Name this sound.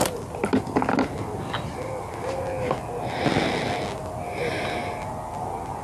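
fishing tackle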